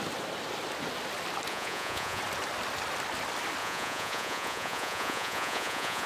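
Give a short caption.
A dense shoal of hybrid magur catfish thrashing and splashing at a pond's surface while feeding: a steady hiss of churned water like heavy rain, full of small plops and flicks.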